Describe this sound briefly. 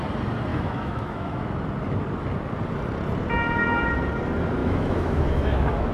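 Steady city street traffic, cars and other motor vehicles driving past.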